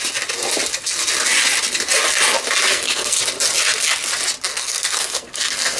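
Inflated latex 160 balloons rubbing against each other and against fingers as they are twisted and locked together by hand, an irregular stop-and-start rubbing noise.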